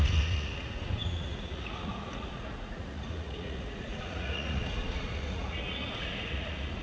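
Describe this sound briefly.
Badminton rally in a sports hall: racket strikes on the shuttlecock.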